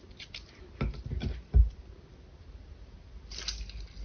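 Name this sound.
lime squeezing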